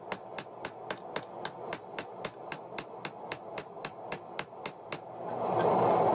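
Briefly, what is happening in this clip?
Blacksmith's hammer striking a red-hot mild-steel axe head on an anvil.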